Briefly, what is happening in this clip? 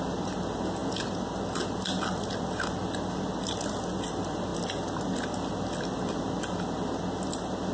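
A person eating fried chicken by hand: quiet chewing with scattered small crunches and sharp clicks at irregular moments, over a faint steady hum.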